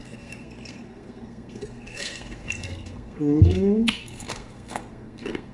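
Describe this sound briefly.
Eating sounds: scattered small clicks and smacks while chewing.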